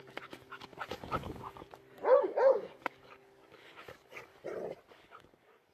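Appenzeller Sennenhund dog giving two short, pitched yelping calls about two seconds in, among smaller scattered sounds of the dog moving.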